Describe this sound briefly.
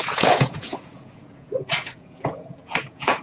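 Trading cards and cardboard card boxes being handled: short irregular bursts of rustling, scraping and crinkling, busiest in two stretches.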